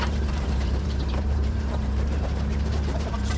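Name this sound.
cow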